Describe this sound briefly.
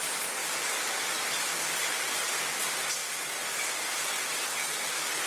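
Steady rain falling on a cruise ship's mostly metal balcony, the drops pattering and rattling on the metal, with a steady low hum underneath.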